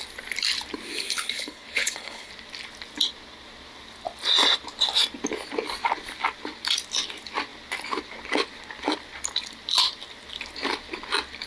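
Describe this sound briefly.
Close-up eating sounds of rice and curry eaten by hand: wet squelches of fingers mixing the food on the plate, with chewing and lip smacks. They come as many sharp, irregular clicks, a few much louder than the rest.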